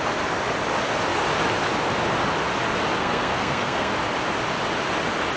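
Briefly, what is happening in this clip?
Gentle surf washing onto the beach.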